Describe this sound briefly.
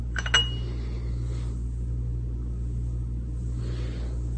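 A few light glass clinks from glassware being handled while a graduated cylinder is filled by pipette.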